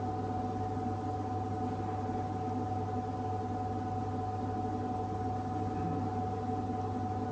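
Refrigerated drinks vending machine running with a steady hum: a low drone with a clear, steady higher tone above it.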